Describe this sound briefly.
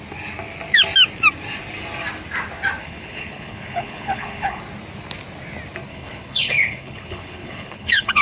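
Indian ringneck parakeets calling.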